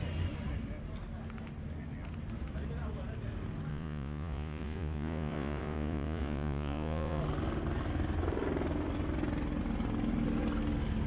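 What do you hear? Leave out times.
Steady low rumble of police vehicle engines.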